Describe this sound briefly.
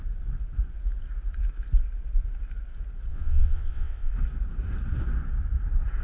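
Heavy wind buffeting on the microphone, with a steady high-pitched whine from a radio-controlled model aircraft's motor running underneath it.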